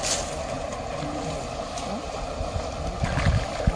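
Handling thumps and a light splash of pond water as a freshly caught fish is lowered into a keep net at the water's edge, with a sharp click about a third of a second in and the louder thumps near the end, over a steady background hum.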